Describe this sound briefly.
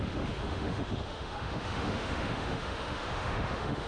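Small waves washing onto a sandy shore, with wind rumbling on the microphone and voices of people on the beach in the background.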